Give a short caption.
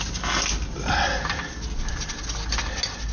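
Small metal clicks and clinks as engine bolts and a locking tool are worked loose and handled by a gloved hand.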